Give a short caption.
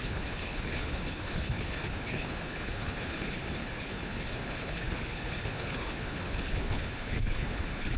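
Shallow river running over rocks: a steady rush of water.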